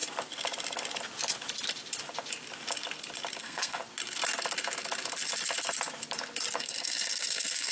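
Small clicks and taps of metal parts being handled, then, from about four and a half seconds in, a rapid run of fine clicking from a hand ratchet driving in the bolts that hold the carburetor mounting bracket to the engine.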